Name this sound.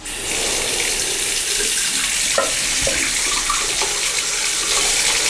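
water tap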